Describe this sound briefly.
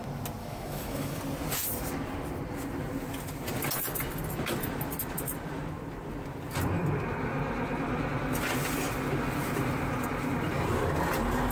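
Caterpillar 834B wheel dozer's diesel engine cold-starting.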